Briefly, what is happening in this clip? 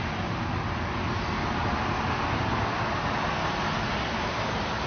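Steady traffic noise from cars on a rain-wet road, their tyres hissing on the wet surface.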